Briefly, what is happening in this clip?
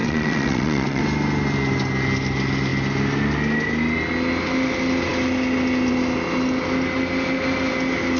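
Steiner 430 tractor engine running under load, driving a Ventrac flail mower through tall grass, with a steady high whine above the engine.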